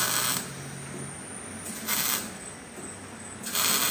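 TIG welding arc tack-welding a bracket onto a stainless steel exhaust pipe: three short bursts of arc hiss, each under a second, a spot weld each time.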